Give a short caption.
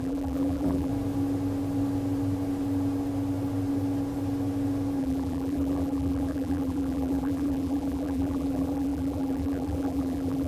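Steady background hum with a constant low tone and faint hiss, unchanging, with no distinct events.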